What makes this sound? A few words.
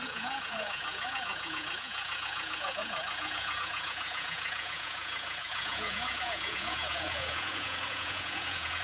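tractor engine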